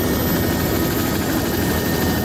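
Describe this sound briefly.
Helicopter engine and rotor noise heard from inside the cabin, steady.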